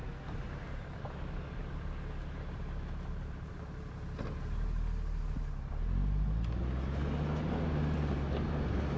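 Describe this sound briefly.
A Toyota LandCruiser Troop Carrier's engine driving up a 4WD track.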